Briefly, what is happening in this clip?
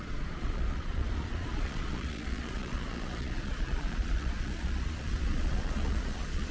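Traffic passing on a wet city road: steady tyre hiss with a low engine rumble.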